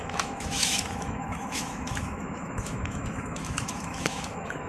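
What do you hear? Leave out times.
Eating rice and chicken curry by hand from a steel plate: faint squishing of fingers mixing the food, with a few light clicks against the plate.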